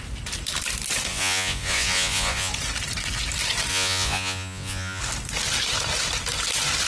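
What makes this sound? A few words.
dry leaves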